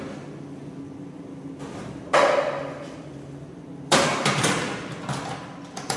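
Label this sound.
kitchen items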